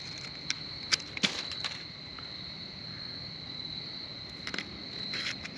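Steady high-pitched cricket chorus, with scattered sharp clicks and rattles from handling a trail camera and its burst, corroded batteries, a cluster about one to one and a half seconds in and more near the end.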